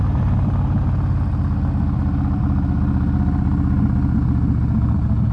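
A vehicle's engine running steadily while cruising, a low, even rumble.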